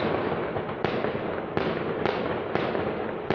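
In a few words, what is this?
fireworks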